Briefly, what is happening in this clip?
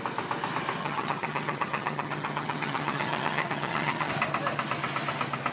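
Small farm tractor's engine running steadily with a fast, even clatter as it tows a loaded trailer slowly across gravel.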